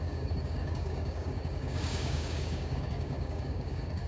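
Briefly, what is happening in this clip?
Diesel locomotive engine idling with a steady low rumble.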